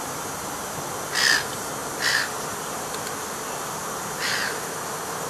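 A bird giving three short calls over a steady background hiss: two in quick succession about a second in, and a fainter one later.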